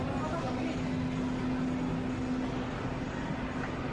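Steady indoor hum with a constant low tone, under faint, indistinct voices.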